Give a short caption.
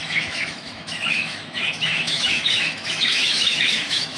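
A flock of caged budgerigars chattering: a dense, unbroken mix of chirps, warbles and squawks, with a flutter of wings now and then.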